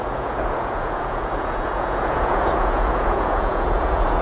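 Open-air ambience: insects chirring steadily at a high pitch, growing clearer about one and a half seconds in, over a steady low rumble.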